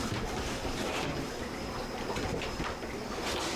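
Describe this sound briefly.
A cardboard box being opened and a plastic hang-on-back aquarium filter slid out of it: a run of cardboard scrapes, rustles and light knocks.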